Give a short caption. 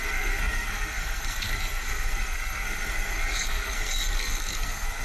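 Low, fluttering wind rumble on the camera microphone at sea, with a few short high-pitched blips scattered through it.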